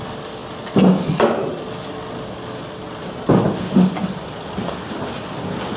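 Sharp metal clanks and knocks from a clay roof tile molding machine as its curved metal mold and parts are worked by hand: two pairs of strikes, about a second in and about three and a half seconds in, the second strike leaving a short metallic ring.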